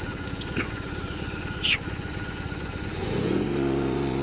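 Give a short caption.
BMW R18's 1.8-litre boxer twin idling steadily at a stop.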